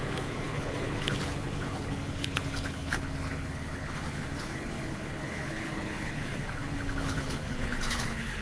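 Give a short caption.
Mercedes-Benz Citaro city bus engine running under way.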